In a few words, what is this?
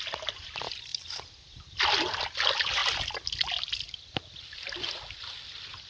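rustling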